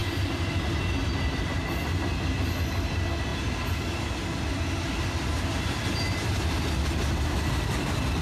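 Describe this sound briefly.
Freight train passing.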